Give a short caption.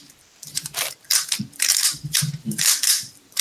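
Moyu 15x15 puzzle cube being turned by hand: quick runs of plastic clacks and clicks from the layer turns, in bursts broken by short pauses.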